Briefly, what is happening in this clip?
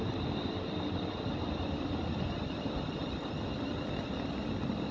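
London Northwestern Railway Class 350 Desiro electric multiple unit running slowly through the platform: steady wheel-on-rail and running noise with a high electrical whine throughout.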